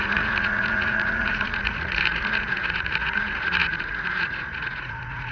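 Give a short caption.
Citroën AX GTi Group N rally car's engine heard from inside the cabin at stage pace. The revs hold.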